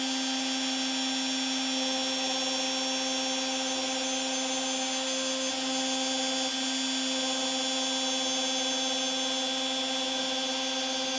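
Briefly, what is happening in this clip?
DeWalt 611 compact router running at a low dial setting with a single-flute 1/8" bit, slotting 5.2 mm deep into HDPE on a LowRider 2 CNC, a steady whine throughout.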